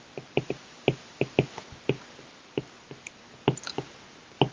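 Stylus tip tapping and clicking on a tablet's glass screen while handwriting: a dozen or so faint, irregular clicks.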